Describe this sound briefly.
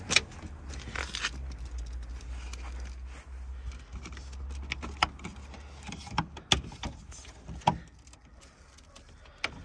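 Irregular plastic clicks, taps and knocks as a plastic grille is pushed and worked into a Volkswagen Passat's bumper, its clips being pressed to snap into place, over a low steady rumble.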